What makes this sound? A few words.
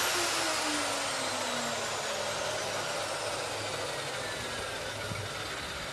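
table saw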